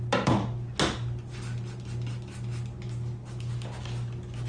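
Two short clatters of plastic brewing gear being handled, about half a second and a second in, over a steady low hum.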